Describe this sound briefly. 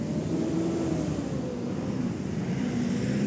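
Vehicle noise in a city.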